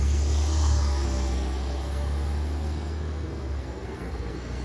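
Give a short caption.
City street traffic: vehicle engines and passing cars.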